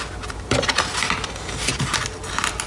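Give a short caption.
Paper being handled and a bone folder scraping along a fold to crease it: quiet crisp rustles and scratchy strokes.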